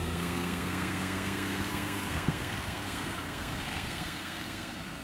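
Sugarcane harvester at work beside its haulout tractor: a steady diesel engine drone with a low hum under a rushing noise from the chopping and the extractor fan, growing gradually quieter over the last couple of seconds.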